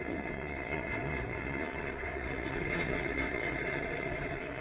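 Small garden-railway train rolling along the track right by the microphone: a steady rumble of wheels on the rails that swells over the first second and holds.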